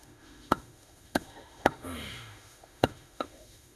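A butcher's cleaver chopping goat meat into pieces on a wooden log block: five sharp, unevenly spaced chops.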